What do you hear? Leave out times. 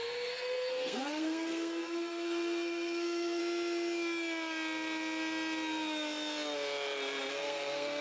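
A table-mounted router spins up and runs at a steady high whine.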